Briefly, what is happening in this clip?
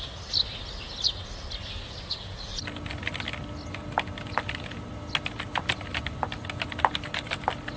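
Small birds chirping faintly in short, evenly spaced calls.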